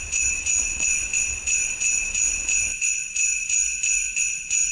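Sleigh bells jingling in a steady rhythm, about three shakes a second, with a high ringing.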